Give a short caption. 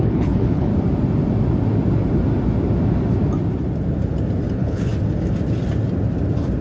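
Steady in-flight cabin noise of a Boeing 787-8, a loud even rush of airflow and engine noise heard from a passenger seat.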